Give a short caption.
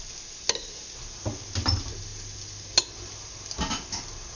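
Cutlery clinking and scraping against a dish of cherry tomatoes and olives dressed in oil and vinegar, in irregular sharp clicks with wet shuffling between them.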